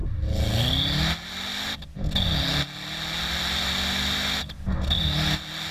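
Exhaust of a modified Subaru Impreza WRX's turbocharged flat-four, with a decat downpipe, Hayward and Scott centre section and Prodrive backbox, heard at the tailpipe under hard acceleration. The engine note climbs in pitch, with short breaks and drops in pitch about a second and a half, two seconds and nearly five seconds in as the driver changes gear or lifts off.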